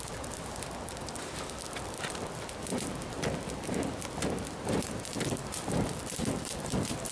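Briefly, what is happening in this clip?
Dry grass tinder bundle burning after being lit with a match.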